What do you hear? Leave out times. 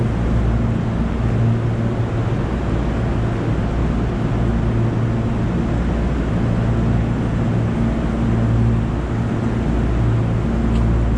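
Steady low hum of a Hankyu electric train standing still, its onboard equipment running with a constant droning pitch.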